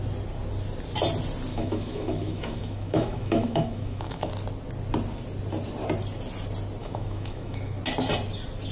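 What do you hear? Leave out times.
A steel ladle stirring milk in a stainless steel pot, clinking and scraping against the pot now and then, over a steady low hum.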